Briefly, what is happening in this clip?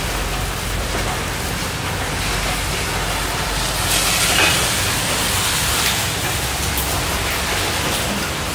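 Steady rushing background noise of a working kitchen, with a few light knocks and clatters of utensils being handled.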